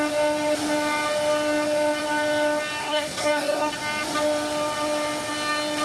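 CNC router spindle whining at one steady pitch as its bit carves a wooden panel, the whine dipping and coming back every second or so over a rough hiss of cutting.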